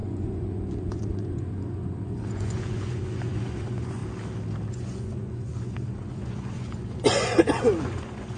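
Nylon tent fabric rustling as the tent is pulled from its bag and unfolded, over a steady low hum. A short, loud burst comes near the end.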